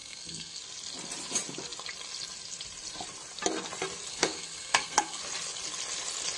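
Carrot, green chillies and mint sizzling in hot oil and butter in a pressure cooker, stirred with a ladle. The ladle scrapes and knocks against the pot several times, the knocks loudest around the middle.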